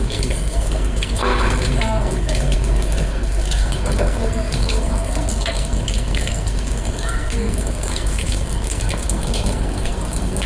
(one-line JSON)
{"title": "Rome, Trastevere - narrow streets", "date": "2014-08-31 11:02:00", "description": "(binaural recording)\nwalking around narrow streets and old tenement in Trastevere district. calm Sunday morning. rustle of water spring, church bells, residents conversations flowing out of the windows, roar of scooter elbowing its way through the streets.", "latitude": "41.89", "longitude": "12.47", "altitude": "29", "timezone": "Europe/Rome"}